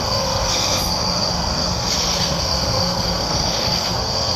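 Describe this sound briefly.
Night chorus of crickets and other insects: a steady high trill.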